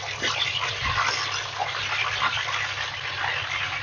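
Diced raw potatoes deep-frying in hot oil in a wok, just added: a steady sizzle and bubbling with many small crackles and spits.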